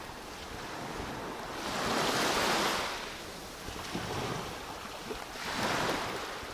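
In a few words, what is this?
sea waves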